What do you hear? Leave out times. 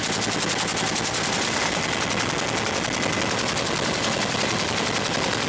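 UH-1 Huey helicopter rotor chopping steadily in a fast, even beat, heard close as from aboard in flight.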